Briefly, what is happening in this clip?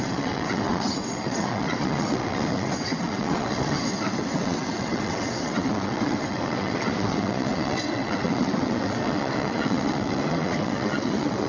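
Intermodal freight train's cars rolling past on the rails: a steady rumble of wheels on track, with short high wheel squeals now and then.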